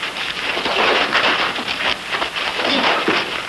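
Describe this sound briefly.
Scuffling and blows of a fistfight on a dirt street: a dense, irregular run of knocks and thuds over a steady hiss.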